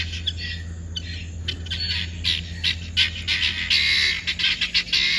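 Domestic guinea fowl giving a rapid run of short, harsh, scratchy alarm calls that grow denser about halfway through, set off by a puppy chasing them.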